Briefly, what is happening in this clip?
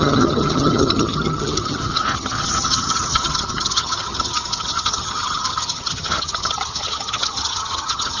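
Underwater sound of a scuba dive.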